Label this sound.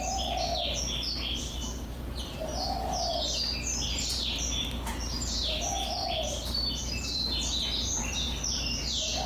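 greenfinch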